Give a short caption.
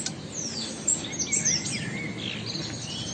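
Small birds chirping, many quick high calls one after another, over a faint steady low background hum.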